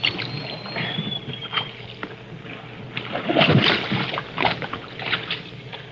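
Wooden paddles dipping and splashing as a birchbark canoe is pushed off and paddled away, with water sloshing against its hull; the biggest splash comes about three and a half seconds in.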